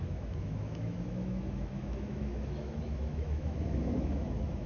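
Low, steady rumble of motor traffic on a city street, a vehicle engine humming through it.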